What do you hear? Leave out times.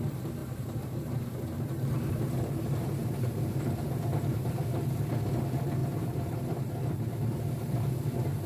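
Sweed PCR1034 scrap prechopper running steadily while chopping scrap shotgun shells: a continuous low machine hum under a dense rattle of material being cut.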